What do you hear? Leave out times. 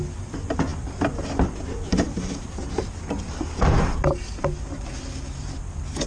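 Hard plastic car parts being handled: scattered clicks, knocks and rubbing as a headlight and the plastic brackets around it are worked loose by hand, over a low steady hum.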